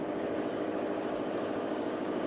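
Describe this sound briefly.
A metalworking machine tool running steadily, a machine hum of several steady pitches.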